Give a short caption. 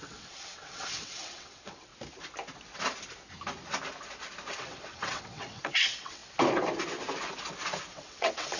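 Several raccoons eating cookies on a wooden deck: irregular crunching, clicks and scrabbling on the boards.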